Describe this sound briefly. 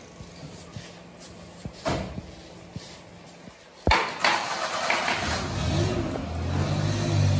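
Dry rice being scooped into a metal pot, the pot knocking sharply a few times.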